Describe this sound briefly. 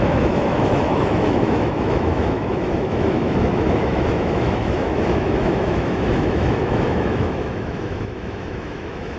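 Freight trains rolling past on an electrified line: the steady rumble and clatter of wagon wheels on the rails.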